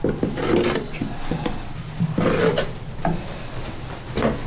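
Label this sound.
handling noise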